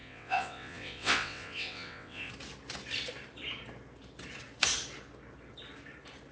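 Knife work on a cutting board while shallots are cut and handled: two sharp clicks of the blade striking the board, about a second in and near five seconds, with light scraping and rustling of the shallots between them.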